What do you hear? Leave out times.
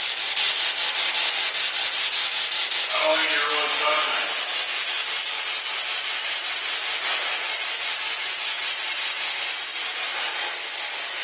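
Spirit box sweeping rapidly through radio stations: a steady, finely chopped hiss of static.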